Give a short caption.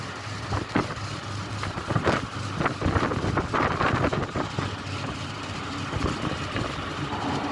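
ÖBB class 5047 diesel railcar running into a station.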